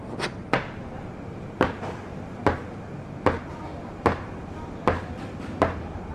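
A blade chopping down on a cutting board about ten times in an even rhythm, a sharp knock a little under every second, as youtiao dough is cut into strips. A steady hiss sits underneath.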